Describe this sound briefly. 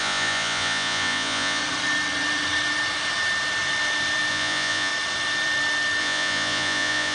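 CNC wood router spindle running and milling a log turned on the machine's rotary axis: a steady high whine over the noise of the cutting.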